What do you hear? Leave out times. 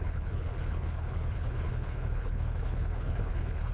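Piston engine and propeller of a single-engine light aircraft in flight, a loud steady drone heard inside the cockpit.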